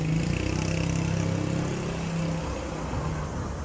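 A motor vehicle's engine running close by with a steady hum that fades in the second half.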